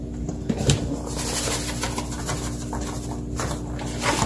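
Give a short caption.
A spatula stirring and scraping through a thick blended green-plantain and peanut mixture in a pan, in soft, scattered strokes with a few light knocks, over a faint steady hum.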